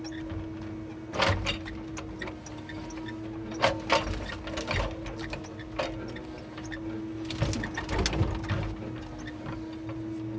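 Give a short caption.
Hydraulic loader crane on a timber truck working a grapple over a log load: a steady hydraulic hum, with knocks and clunks of logs being set down, several times.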